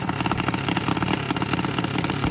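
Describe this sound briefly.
Junior dragster single-cylinder engine idling steadily, a low, even pulsing drone.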